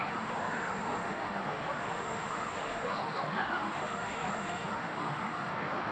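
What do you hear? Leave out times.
Outdoor birdsong ambience.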